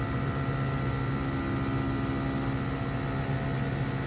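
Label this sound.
stepper motor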